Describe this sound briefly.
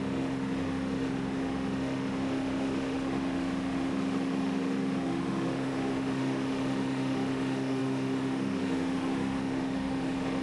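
The DC-3 Dakota's two radial piston engines running at takeoff and climb power, heard inside the cockpit as a loud, steady, deep drone.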